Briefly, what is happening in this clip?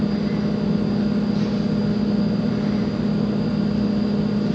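Steady low electrical hum with a faint high whine over it, unchanging throughout, and a few very faint soft rustles now and then.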